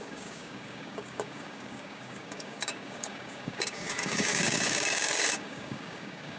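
Sewing machine stitching in one short run of about a second and a half, getting faster and louder, then stopping suddenly. Two sharp clicks come just before it.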